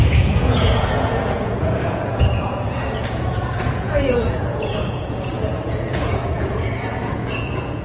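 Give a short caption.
Badminton rackets hitting a shuttlecock: many short, sharp hits scattered throughout, over the voices of players talking in the background.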